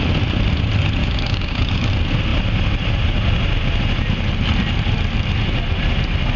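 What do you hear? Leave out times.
A pack of motorcycles, largely Harley-Davidson V-twin cruisers, running together at low speed as they ride off in procession: a loud, steady, low engine rumble.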